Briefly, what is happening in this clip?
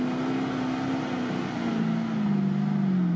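GAZ-66 truck's engine revving as it ploughs through deep mud and water.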